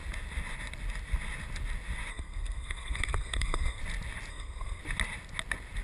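Low rumble of wind and movement on a dog-mounted GoPro's microphone, then several sharp clicks from about three seconds in as a golden retriever's claws tap on wooden deck boards.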